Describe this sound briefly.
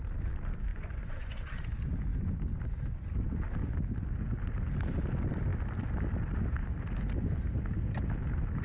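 Wind buffeting the microphone of a camera on a mountain bike riding fast down a loose, stony single track, under the crunch of the tyres on gravel and frequent sharp clicks and knocks from the bike rattling over the rough ground.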